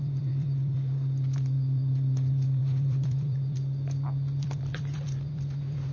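Light scattered ticks and patters, heaviest in the middle, from a Jack Russell terrier moving about, over a steady low hum.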